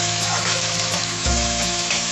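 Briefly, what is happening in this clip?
Chopped onions sizzling in hot oil in a steel kadai, stirred with a flat spatula that scrapes and ticks against the pan.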